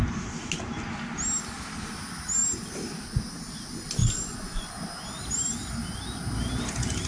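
A small bird chirping over and over in short, high chirps, several of them rising quickly, with a few sharp knocks and clicks of hand tools being handled. The loudest knock comes about four seconds in.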